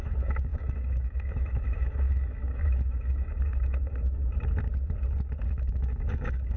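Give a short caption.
Mountain bike rolling along a dirt-and-gravel trail, heard through a bike-mounted camera: a loud, steady low rumble of wind and trail vibration on the microphone, with scattered clicks and rattles from the bike over the stones.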